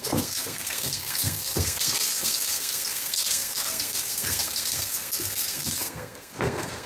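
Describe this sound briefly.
Shower running: water spraying and splashing.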